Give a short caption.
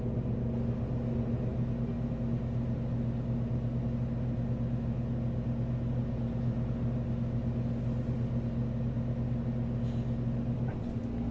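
Diesel engine of a Solaris Urbino 12 III (Euro 6) city bus running at a steady idle, an even low hum that holds one pitch.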